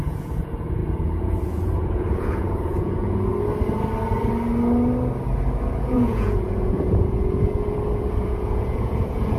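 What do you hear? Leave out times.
Ford F-350's 6.8-litre V10 with its catalytic converters removed, heard from inside the cab as the truck accelerates.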